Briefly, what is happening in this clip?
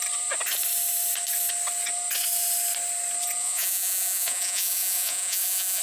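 TIG welder tacking a steel mount plate to a motorcycle rear fender.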